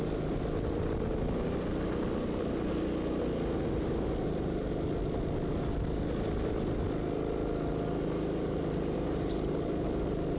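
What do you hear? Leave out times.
Racing kart's engine running loud and close, heard from the driver's seat, its pitch dipping and rising as the kart goes through corners and back onto the throttle.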